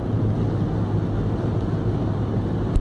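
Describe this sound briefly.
Steady road noise inside a car cruising on a motorway: engine and tyre drone with wind.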